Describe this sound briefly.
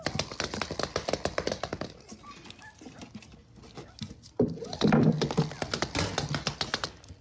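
Cavoodle puppy giving two short whining cries that rise and fall.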